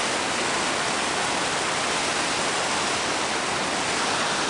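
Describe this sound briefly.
Whitewater rapid rushing steadily over and between boulders, a loud continuous wash of water.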